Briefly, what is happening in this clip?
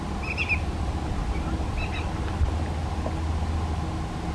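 Shorebirds calling.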